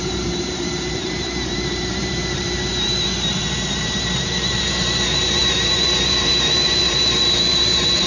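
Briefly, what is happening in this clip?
Plumettaz MiniJet cable-jetting machine at work, compressed air hissing through it with a steady high whistle over a lower hum while it drives fiber cable into the duct.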